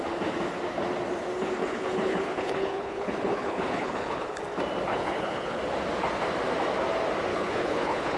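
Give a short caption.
Kintetsu electric trains moving through the station: wheels clattering over the rail joints under a steady rumble, with a faint electric-motor whine that rises slowly in pitch.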